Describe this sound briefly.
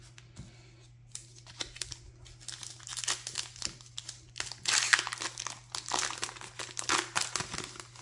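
A trading card booster pack wrapper being torn open and crumpled by hand. A few light clicks come first.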